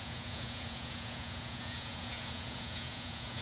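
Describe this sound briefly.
Steam hissing and sizzling off a hot teppanyaki griddle as it pours from an onion-ring volcano, over a steady low hum.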